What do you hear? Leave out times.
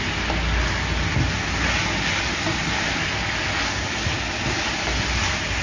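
Pork cubes and onions sizzling as they fry in a non-stick pan, with a wooden spatula stirring and scraping through them over and over.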